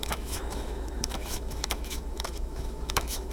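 Pages of a small paper card guidebook being leafed through: soft paper rustling with scattered small ticks and clicks while the entry for a card is looked up.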